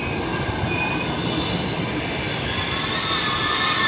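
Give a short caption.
Passenger coaches rolling by on the rails with a steady rumble.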